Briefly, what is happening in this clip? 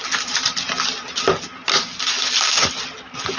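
Plastic shipping pouch and bubble wrap crinkling and crackling in irregular bursts as a phone box is cut free with scissors and unwrapped.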